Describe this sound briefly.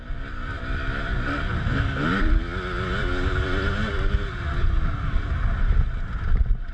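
Motocross bike engine revving up and down again and again as it is ridden over a dirt track, heard from a camera on the handlebars, with a noisy haze and short knocks and clatter from the bumps.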